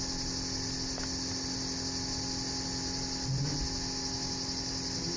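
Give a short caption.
A steady, high-pitched chorus of insects.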